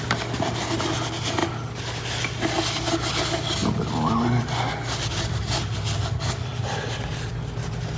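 Hands rubbing and shifting on a Detroit Diesel 8V92TA blower housing, with small scrapes and clicks, over a steady low hum.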